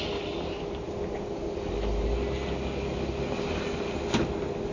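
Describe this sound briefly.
A 4x4's engine running steadily at low speed as it creeps over dirt hills.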